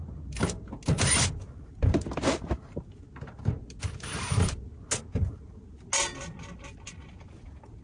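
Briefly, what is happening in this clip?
Irregular clinks, knocks and metallic rattles of hand tools and screws on the sheet-metal casing of an Actron Air indoor unit as its top panel is unscrewed and taken off.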